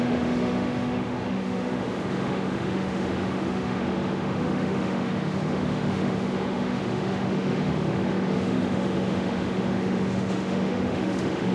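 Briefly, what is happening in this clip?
Boat engine running steadily: a constant low drone with a steady hum.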